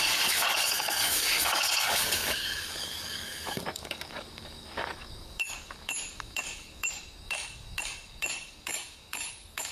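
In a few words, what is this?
hammer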